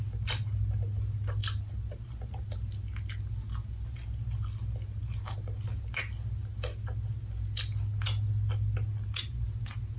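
Close-up chewing of french fries, with irregular small crunches and wet mouth clicks over a steady low hum.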